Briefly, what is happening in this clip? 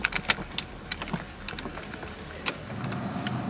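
Irregular clicks and light rattles of hands working at a car's dashboard.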